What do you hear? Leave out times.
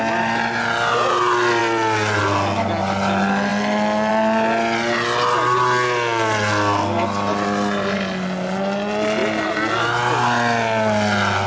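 Giant-scale 108-inch 3DHS Extra 330LT model aerobatic plane, its engine and propeller running hard through constant throttle changes, the pitch rising and falling repeatedly as it climbs, hangs and passes.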